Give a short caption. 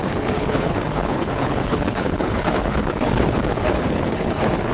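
Inside the cabin of a Pro3 BMW E30 race car.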